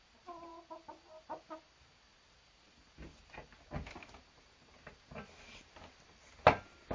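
Chickens clucking: a quick run of short clucks about half a second in, followed by scattered sharp taps and a loud knock near the end.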